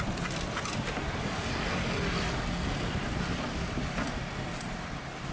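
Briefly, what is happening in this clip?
Steady road traffic rumble, with a wooden pestle knocking in a clay mortar and a spoon scraping as green papaya salad is pounded and tossed.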